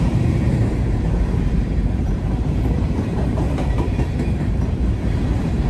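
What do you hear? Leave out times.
Freight train of covered hoppers and tank cars rolling past close by: a steady rumble of steel wheels on rail.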